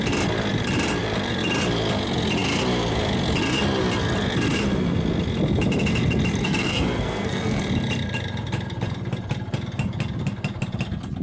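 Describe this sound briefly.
Yamaha 80cc two-stroke motorcycle engine idling.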